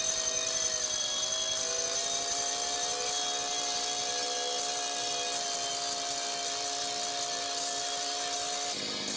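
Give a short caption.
Thrall DHD-58 petrol rotary hammer drill, its 32.6 cc single-cylinder two-stroke engine running at high speed as the spiral bit drills into rock.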